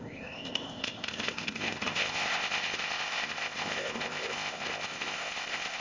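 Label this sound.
firecrackers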